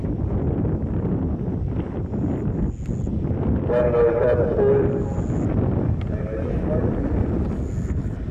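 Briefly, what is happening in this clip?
Wind buffeting the microphone as a steady low rumble.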